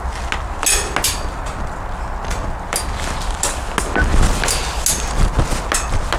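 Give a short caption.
Airsoft gunfire and BB hits.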